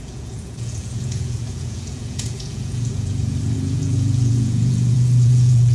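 Floured squirrelfish pieces sizzling as they fry in a stainless steel skillet, with a few small clicks as pieces are laid in the pan. A low hum swells underneath in the middle.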